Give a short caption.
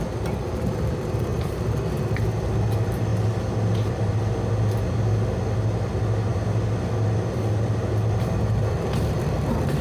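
Wire shopping cart rolling over a concrete store floor: a steady low rumble with a few sharp clicks and rattles, and muffled voices in the background.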